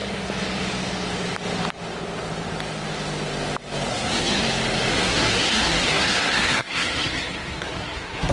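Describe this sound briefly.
A steady rush of rain and floodwater.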